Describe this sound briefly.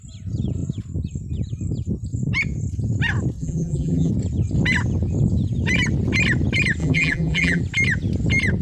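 Female francolin (teetar) calling.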